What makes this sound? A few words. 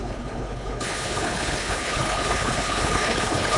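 truck engine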